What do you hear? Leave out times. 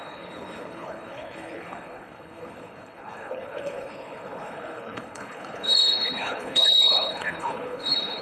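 Murmur of voices in a large sports hall.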